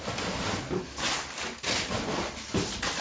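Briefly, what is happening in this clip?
Brown kraft packing paper being pulled out of a shipping box and crumpled by hand: a dense, continuous crackling rustle.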